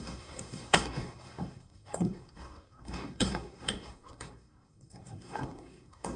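Sauce-coated raw chicken wings being worked around by hand in a small metal bowl: irregular wet squishes and light knocks against the bowl, spaced unevenly with short pauses.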